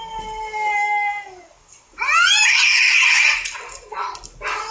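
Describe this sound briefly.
Two domestic cats in a standoff: one long, drawn-out yowl.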